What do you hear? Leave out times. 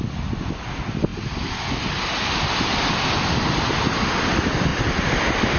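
Surf washing up on a sandy beach, with wind buffeting the microphone in gusts.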